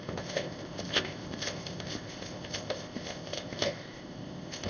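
A plastic measuring spoon stirring sticky glitter glue in a plastic mixing bowl: irregular light scrapes and clicks against the bowl, one sharper click about four seconds in. The saline solution is starting to thicken the glue into slime.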